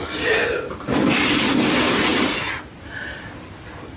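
A person blowing out the candles on a birthday cake: one long breath of about a second and a half, starting about a second in.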